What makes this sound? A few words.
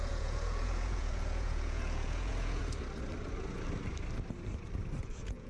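diesel engine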